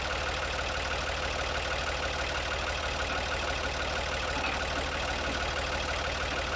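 An older tractor's engine idling steadily, with a single short knock about four and a half seconds in.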